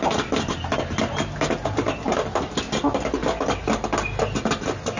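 Half-grown chickens pecking at their fattening feed: a quick, irregular patter of beak taps.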